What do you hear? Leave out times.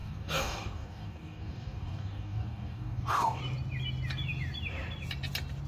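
Small metal clicks and clinks from a Ford F150 rear drum brake's adjuster assembly, lever and spring as they are worked by hand.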